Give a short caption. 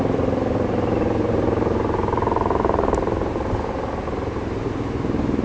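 Helicopter in flight.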